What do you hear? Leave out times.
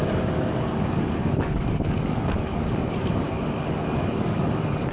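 Small 50cc moped engine running steadily at cruising speed, with wind rushing over the microphone as it rides.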